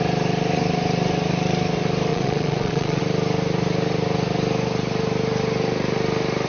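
A wooden river boat's engine running steadily at an even speed as the boat moves along, a constant hum with a fast, even beat.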